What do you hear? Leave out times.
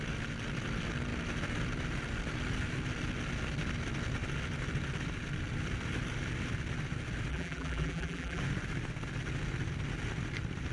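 Dirt bike engine pulling away hard and winding up through the gears.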